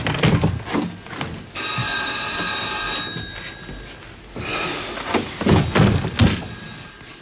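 A telephone bell ringing twice, each ring lasting about a second and a half, with door thuds around the rings, the loudest near the end.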